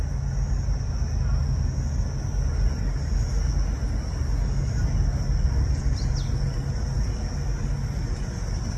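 Outdoor ambience of a steady, high-pitched chorus of crickets or other insects over a constant low rumble.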